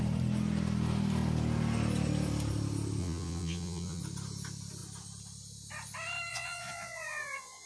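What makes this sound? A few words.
rooster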